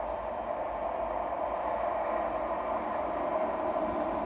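Berlin U-Bahn train approaching through the tunnel, a steady rail rumble that grows slowly louder as it nears the platform.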